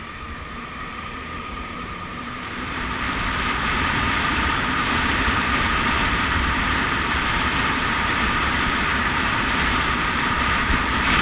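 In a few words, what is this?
wind noise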